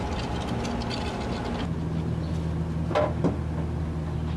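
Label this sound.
door knock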